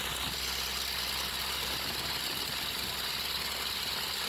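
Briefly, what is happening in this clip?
Wright Whirlwind R-760-8 seven-cylinder radial engine of a 1929 Waco Taperwing idling steadily with its propeller turning, on its first run after a complete restoration.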